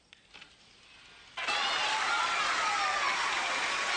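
A few faint clicks, then about one and a half seconds in a crowd suddenly breaks into cheering and applause, with many voices shouting.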